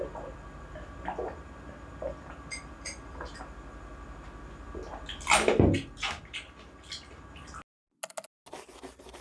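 Close-miked drinking from a glass: small swallows and wet mouth clicks. About five seconds in comes one loud breathy burst as the glass comes away. Then the sound cuts off, and a few short sounds follow.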